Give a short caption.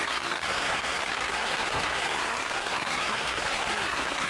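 Steady rain falling on a tent's fabric, an even patter with no single drops standing out.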